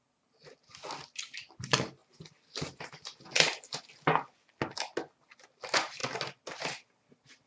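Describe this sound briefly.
Hockey trading-card packs being torn open and their wrappers crinkled.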